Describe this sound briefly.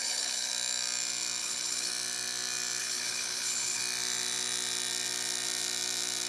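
Sherline CNC mill fly-cutting the face of an aluminum plate.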